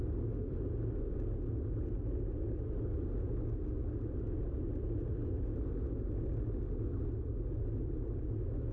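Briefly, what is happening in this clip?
Wind rushing over the microphone of a handlebar-mounted camera on a road bike riding at speed, a loud, steady rumble.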